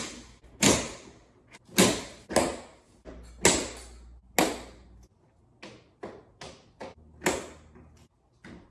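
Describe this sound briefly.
Hunter Douglas Applause motorized honeycomb shade headrails clicking into their mounting brackets. A dozen or so sharp clicks, some fainter than others, each trailing off in echo in a high-ceilinged room.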